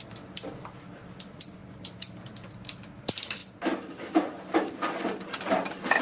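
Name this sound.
hammer drill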